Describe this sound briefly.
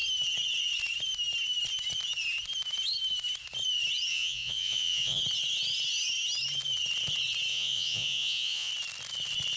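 #WATT Stereo Whistler, a 900-shot battery of 8 mm whistling tubes, firing non-stop: a dense stream of overlapping high whistles that waver in pitch, over a rapid patter of launch pops, dipping briefly a few times.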